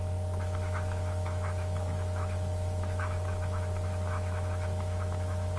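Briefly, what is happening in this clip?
Pen writing on paper: short scratchy strokes coming in quick clusters as a heading is handwritten, over a steady low electrical hum.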